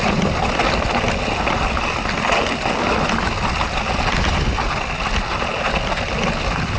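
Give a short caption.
Canyon Neuron CF9 mountain bike rolling down a wet stone-paved trail.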